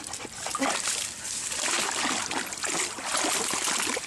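Chocolate Labrador retriever splashing as it wades into a river, irregular splashes of water throughout.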